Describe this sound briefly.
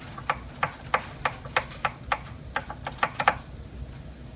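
Hex key clicking in the set screw of a motor pulley as it is turned and re-seated while the screw is tightened.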